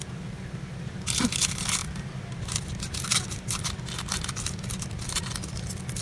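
Clear plastic film crinkling and scraping as fingers handle and peel it on an opened smartphone, in short irregular crackles starting about a second in, over a steady low hum.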